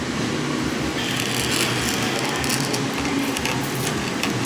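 Cafe background noise: a steady room hum with scattered clinks and clatter, and a short hiss about a second in.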